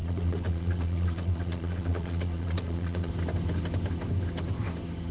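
Steady low hum of a running refrigerator, with its newly replaced evaporator fan motor spinning. A few faint clicks come from a hand screwdriver tightening a screw into the plastic interior panel.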